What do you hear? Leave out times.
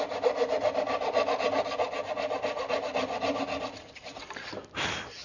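Flush-cut saw cutting the protruding wedges off wedged through-tenons flush with the wood, in quick steady back-and-forth strokes.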